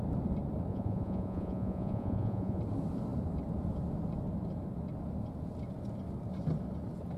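Car's engine and tyre noise heard from inside the cabin, a steady low rumble that eases slightly in the second half as the car slows to turn. A single short knock about six and a half seconds in.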